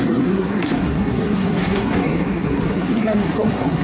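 Store ambience in a large hardware store: a steady background hum with faint distant voices, a few sharp light clicks, and a faint short beep a little over two seconds in.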